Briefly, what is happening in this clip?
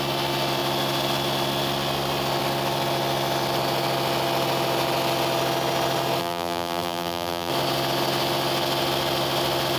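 An engine running steadily at a constant speed, giving an even drone that holds the same pitch throughout.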